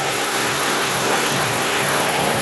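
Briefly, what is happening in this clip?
Steady, loud rush of a 48-foot Cabo sportfishing boat running at speed: engine noise mixed with wind and churning wake, with a thin steady whine running through it.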